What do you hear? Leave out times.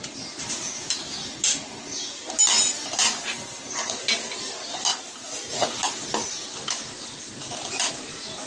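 Metal bangles and a bracelet clinking irregularly against a bowl as hands knead mashed potato and grated paneer, about a dozen sharp clicks.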